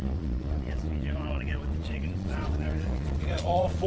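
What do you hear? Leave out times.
Boat engine running with a steady low rumble under indistinct voices of people on deck.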